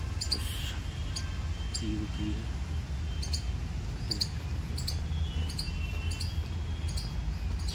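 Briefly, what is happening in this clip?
Outdoor park ambience: a steady low rumble on the microphone.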